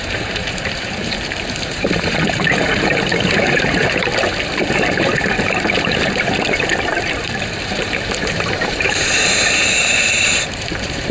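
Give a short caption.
Scuba diver breathing through a regulator underwater.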